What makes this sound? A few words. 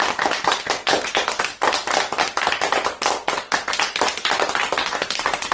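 applause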